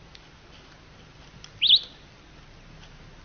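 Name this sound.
bird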